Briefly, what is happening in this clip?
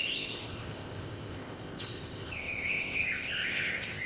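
Wild songbirds calling and singing faintly.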